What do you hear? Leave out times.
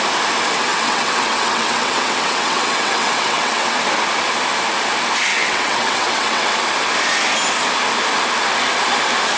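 Electric motor machinery running steadily: a loud, constant, even hum-and-hiss with a few faint clicks, no change in speed.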